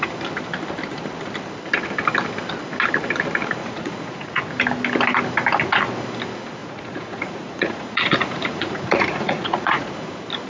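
Computer keyboard typing: bursts of fast keystrokes with pauses between them.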